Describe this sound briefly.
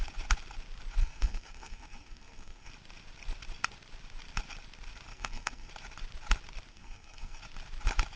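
Mountain bike clattering over a bumpy dirt trail: irregular knocks and rattles as the wheels hit bumps, over a steady low rumble of wind on the microphone.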